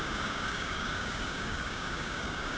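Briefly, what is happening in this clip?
Ocean surf breaking and churning over lava rocks in a small cove: a steady rush of water with a low rumble beneath.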